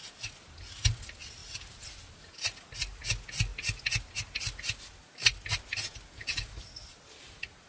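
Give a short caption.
Mora 122 carving knife slicing small shavings off a basswood block.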